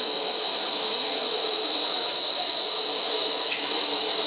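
Starch sheet extruder of a 3D snack pellet line running: a loud, steady machine noise with a constant high-pitched whine.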